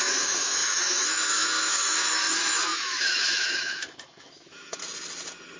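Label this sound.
power tool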